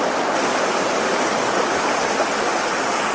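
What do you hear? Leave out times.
Shallow stream running over stones.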